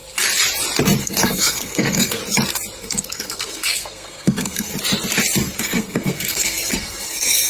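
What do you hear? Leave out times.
Thick freezer frost being hacked and scraped.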